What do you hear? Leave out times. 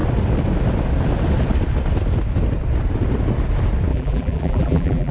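Wind noise on the microphone of a moving motorcycle, with the engine and road noise under it; loud and steady throughout.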